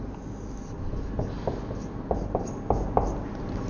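Marker drawing on a whiteboard: one longer stroke near the start, then a run of short, quick strokes and taps as a row of small arrows is drawn.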